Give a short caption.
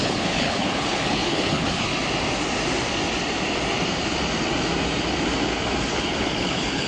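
Boeing 737-800's CFM56-7B turbofan engines at takeoff thrust through the takeoff roll and liftoff, a steady jet roar.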